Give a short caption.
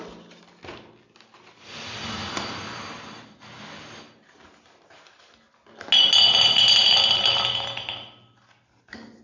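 Cardboard box and clear plastic tray of foil-wrapped chocolate eggs being opened and handled in short bursts of rustling, crackling and knocks.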